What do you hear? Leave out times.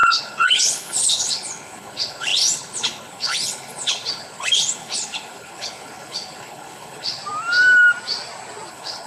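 Infant long-tailed macaque giving short rising-and-falling coo calls.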